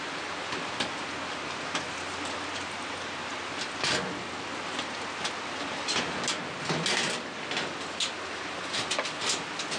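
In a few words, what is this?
bolts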